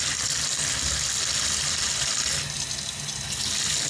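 Kitchen tap running into a stainless steel sink beside a steel pot: a steady splashing hiss of the water stream, which softens for about a second just past halfway.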